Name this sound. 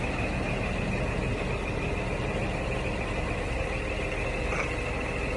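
truck engine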